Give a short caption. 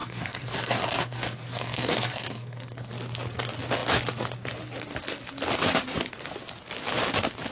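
Plastic bubble wrap being crinkled and pulled off a package by hand: irregular crackling with sharp snaps.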